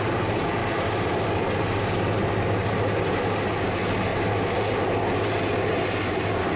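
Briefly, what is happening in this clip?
Large firefighting helicopter flying overhead with a bucket slung on a long line: loud, steady rotor and turbine noise with a low hum underneath.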